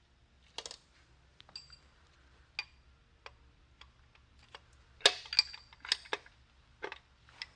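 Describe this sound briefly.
Hand tools tapping and clinking against metal engine parts while connecting rods and pistons are taken out of the engine. A scattered run of sharp metallic taps.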